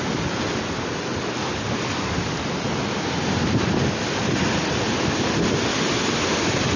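Storm-surge waves breaking and washing over a broken concrete seaside road in a continuous churning rush, with strong wind buffeting the microphone.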